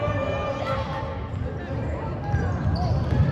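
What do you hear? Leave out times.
Basketball game in a large gym: the ball bouncing on the hardwood floor and players' feet moving, with voices of players and spectators echoing through the hall.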